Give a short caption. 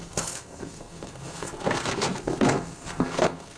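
Kitchen clatter: dishes and utensils knocking and clinking at irregular intervals.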